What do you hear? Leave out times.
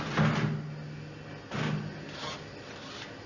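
Stainless steel side panel of a Stoelting soft-serve ice cream machine knocking and clanking against the cabinet again and again as it is worked into place, over the steady hum of the running machine.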